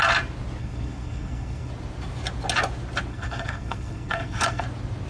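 Light clicks and taps: a sharp cluster at the start, then two softer clusters in the middle and later, over a faint steady low hum.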